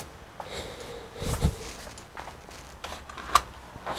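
Scattered light clicks, taps and rustles of small hard objects being handled and rummaged through, with a dull bump about one and a half seconds in and a sharper click about three and a half seconds in.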